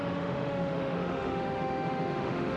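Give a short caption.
Heavy farm machinery running steadily under load, a diesel drone with a pitched hum over mechanical noise.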